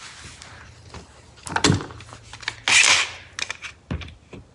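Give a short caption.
Irwin one-handed bar clamp being set across a freshly glued wooden panel and tightened.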